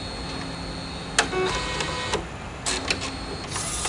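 Epson Stylus Photo 1400 inkjet printer running its initial head-cleaning cycle, which pumps DTF ink through the print head to prime it. A steady mechanical whir carries sharp clicks from the mechanism, one about one and a half seconds in and a few more around three seconds, then a short rush of noise near the end.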